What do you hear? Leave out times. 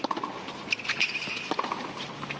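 Tennis rally on a hard court.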